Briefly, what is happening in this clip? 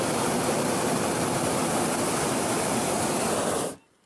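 Hot air balloon's propane burner firing overhead.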